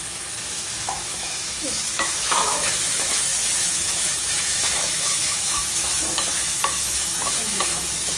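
Onion-tomato masala sizzling as it fries in oil in an aluminium pressure cooker, stirred with a spatula that scrapes and taps against the pan every second or so.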